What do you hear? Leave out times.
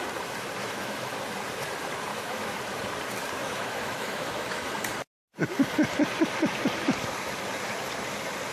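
Steady rushing of a shallow stream running over rocks in small cascades.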